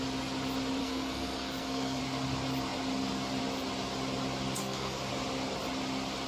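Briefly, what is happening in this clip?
Desktop jewelry laser welding machine's cooling fans running with a steady hum.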